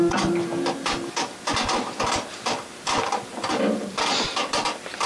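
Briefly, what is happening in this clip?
Kitchen sink clanking and rattling in irregular metallic knocks, sounding like it's about to fall apart: faulty plumbing.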